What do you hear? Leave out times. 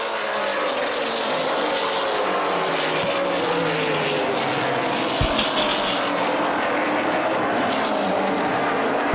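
Super late model stock cars' V8 engines running at part throttle as the field circles on warm-up laps, several engine notes rising and falling in pitch as cars pass and come off the corners.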